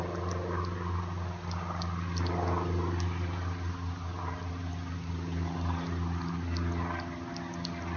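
Wind gusting through cottonwood leaves, a rushing rustle that swells and fades, over the steady low hum of an idling car engine. Scattered light ticks sound throughout.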